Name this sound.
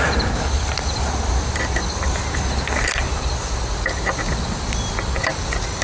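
torque wrench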